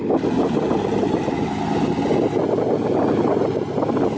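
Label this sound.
car engines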